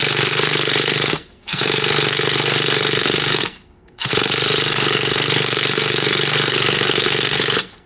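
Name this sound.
starter motor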